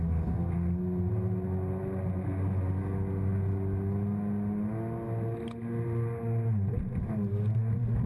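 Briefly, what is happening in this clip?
Watercraft engine running at speed.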